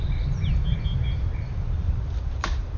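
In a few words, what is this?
wind and birds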